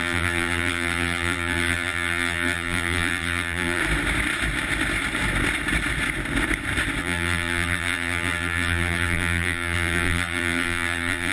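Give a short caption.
Steel runners of a 1939 bobsleigh running at speed on the ice of a bob track: a steady, loud rumbling hiss that never lets up, with the rush of wind over the sled.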